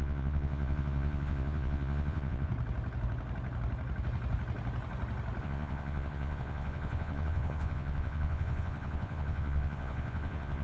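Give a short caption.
Swaraj mini tractor's diesel engine running steadily under load, driving a power thresher.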